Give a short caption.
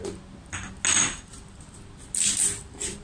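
Spice jars and a measuring spoon being handled: a handful of short clinks and knocks.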